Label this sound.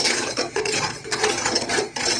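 spoon stirring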